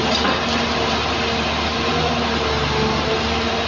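Kobelco crawler excavator's diesel engine running steadily under load as the boom and bucket dig into loose soil, a low hum with a faint held whine over it.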